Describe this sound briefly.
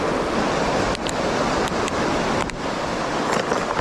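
Steady rush of turbulent, churning aqueduct water, with several sharp clicks of a plastic tackle box being handled and opened.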